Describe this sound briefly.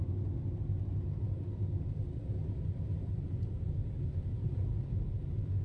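Steady low rumble of a car driving, heard from inside the cabin: engine and tyre noise.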